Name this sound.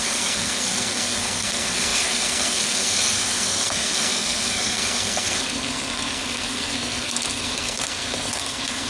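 frying food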